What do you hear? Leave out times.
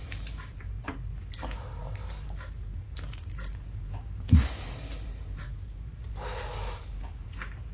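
Hands handling the plastic parts of a reverse-osmosis filter: a few light knocks and short bits of rustling, quiet in between.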